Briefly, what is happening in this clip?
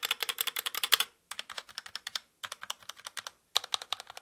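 Typing on a Redragon K530 Pro 60% mechanical keyboard fitted with Epomaker Flamingo linear switches.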